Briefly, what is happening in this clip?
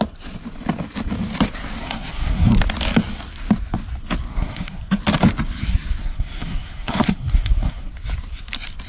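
Knife slitting the packing tape on a cardboard box, with irregular scrapes, clicks and rustling of the cardboard as the box is handled and its flaps are worked open.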